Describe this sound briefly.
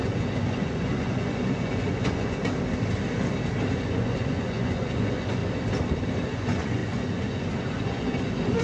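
Vintage railway speeder car travelling along the track: its small engine runs steadily under the clatter of the wheels on the rails.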